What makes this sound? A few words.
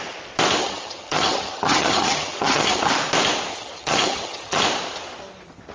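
handgun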